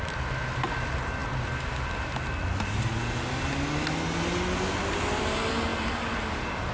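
Tail end of a double-stack intermodal container train rolling past on the rails: a steady rumble with a few sharp wheel clicks. A road vehicle's engine rises in pitch from about three to six seconds in, as it accelerates.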